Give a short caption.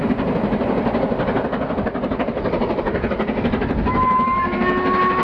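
Steam-hauled train of the LMS Princess Coronation class Pacific 6233 Duchess of Sutherland.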